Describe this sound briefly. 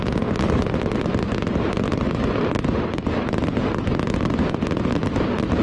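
Fireworks display going off in a dense, continuous barrage.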